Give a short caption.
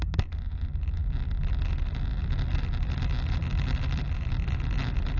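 Cabin noise of a Boeing 747-8 landing, heard from a window seat over the wing.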